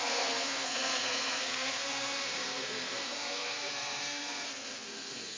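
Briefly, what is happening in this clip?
Quadcopter's four electric motors and propellers whirring steadily as it lifts off and hovers, a dense buzz of several tones that waver slightly as the motors adjust.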